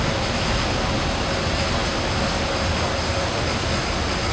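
Steady, loud rushing of wind and water on the open deck of the Staten Island Ferry underway, with a faint steady hum beneath.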